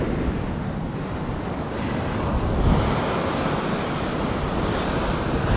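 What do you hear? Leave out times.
Surf washing onto a beach, with wind buffeting the microphone in a low rumble.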